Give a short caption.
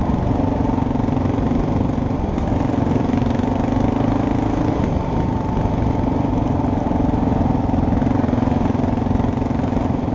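Engine of a small off-road motor vehicle running steadily under way on a dirt forest track.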